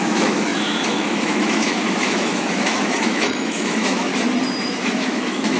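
Steady rumbling and rattling of a turning kiddie carousel platform of ride-on toy jeeps.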